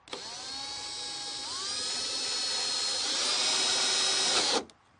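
A hand drill fitted with a step bit spins up and bores through the car's hood panel from underneath. Its motor whine steps up in pitch a couple of times and grows louder, then stops abruptly about four and a half seconds in as the bit goes through.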